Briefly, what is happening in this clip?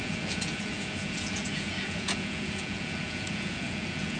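Steady drone inside a Boeing 737 cabin on the ground.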